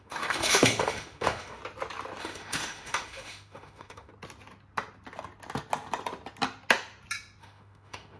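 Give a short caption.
Small hard plastic toy pieces clicking and clattering at irregular intervals as a miniature toy set is unpacked by hand, with a few longer rustles of packaging.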